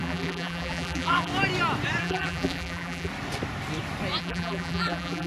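Distant shouts and voices of youth football players across the pitch over steady outdoor ambience. Short runs of quick, high chirps come about one and a half seconds in and again near the end.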